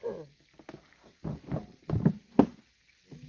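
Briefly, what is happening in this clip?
Traíra frying in hot fat in a pan, a faint steady sizzle, with scattered knocks and clicks of handling on top.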